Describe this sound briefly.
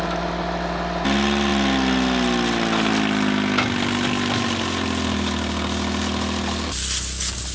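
Pickup truck engine running under load and revving up and down, towing a heavy roll of woven wire fence on a strap. The sound changes abruptly at several cuts.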